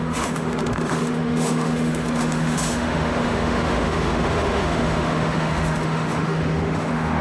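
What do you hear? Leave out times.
Car ignition keys jangling and clicking at the ignition switch, over a steady low mechanical hum.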